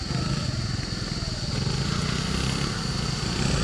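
Small motor scooter engine running at low throttle while rolling slowly down a rough, muddy track, a steady low rumble.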